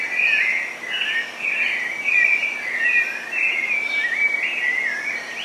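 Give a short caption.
Dense chorus of birds chirping continuously: many short, quick sliding notes overlapping one another over a faint steady hiss.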